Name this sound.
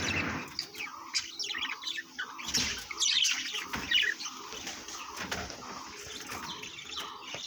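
budgerigar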